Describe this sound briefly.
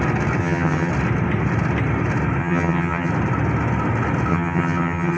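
Diesel-electric locomotive engine running steadily as the locomotive passes slowly close by, hauling passenger coaches at reduced speed over newly laid track.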